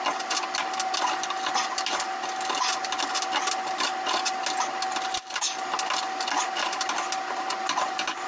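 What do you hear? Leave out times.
A 1¼-inch spade bit turned by hand with a Leatherman Skeletool CX multitool, boring into a wooden board: a rapid, uneven run of clicks and scrapes as the bit cuts and the hex shank works in the driver. A steady faint high hum runs underneath.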